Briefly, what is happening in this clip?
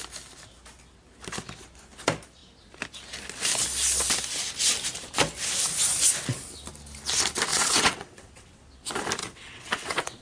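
Paper and envelope rustling and crinkling in a string of bursts as a letter is pulled out of a padded envelope and unfolded, with a few short clicks.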